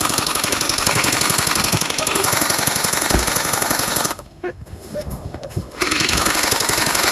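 Electric toy blaster firing on full auto: a fast, even stream of shots, with a break of about a second and a half a little past the middle before it starts again.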